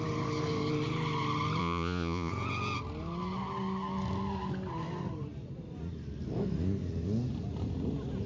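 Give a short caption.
Sport-bike engines revving hard during stunt riding.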